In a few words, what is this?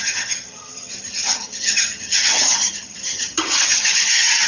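scraping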